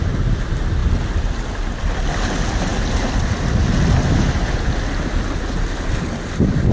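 Wind rumbling on the microphone over the steady wash of sea waves breaking on rocks, with two brief low thumps near the end.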